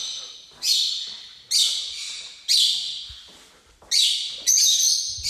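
Conures giving loud, harsh screeching calls, about one a second, each ringing on with a long echo down a hard-walled corridor.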